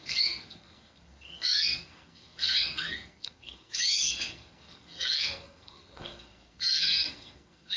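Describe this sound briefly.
Spanish-breed canaries (young birds) calling in a wire cage.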